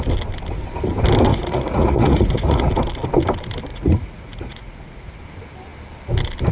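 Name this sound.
kayak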